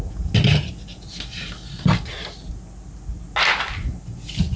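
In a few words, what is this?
utility knife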